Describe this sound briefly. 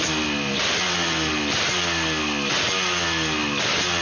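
Two-stroke Yamaha RX-series motorcycle engine through a NoPHP 'kolong kobra' racing exhaust.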